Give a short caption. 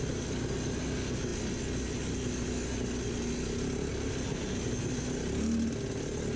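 Linhai 300cc 2x4 ATV's single-cylinder four-stroke engine running steadily as the quad rides along a dirt trail.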